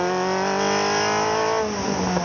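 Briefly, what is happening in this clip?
FIA-F4 formula car's engine heard from on board at race pace: the revs climb through the gears and drop sharply at each gear change and on downshifts into corners. A steady high hiss of wind runs underneath.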